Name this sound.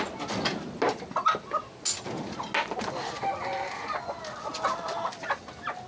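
chicken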